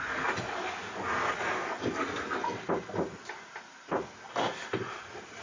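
Handling noises as a cardboard caliper box is set down and shifted on a plastic cutting mat: a rustle and a series of knocks and clicks, the sharpest knock about four and a half seconds in.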